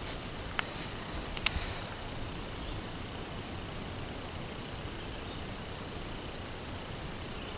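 Insects trilling in a steady, high, even drone, with a small click about half a second in and a sharper click just under one and a half seconds in.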